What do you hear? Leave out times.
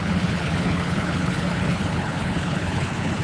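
Yanmar YH850 combine harvester running close by as it cuts rice: a steady, dense diesel drone with the clatter and hiss of its cutting and threshing machinery.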